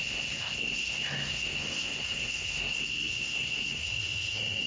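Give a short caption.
Insects, such as crickets or cicadas, keep up a steady high-pitched chorus at two pitches, one very high and one lower, with no break.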